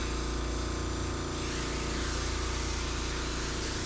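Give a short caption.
An engine running steadily at a constant speed.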